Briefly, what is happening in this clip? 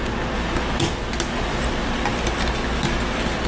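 Scattered light clicks and taps of a small Phillips screwdriver and small screws against a plastic quadcopter body as its motor-cover screws are taken out, over a low steady hum.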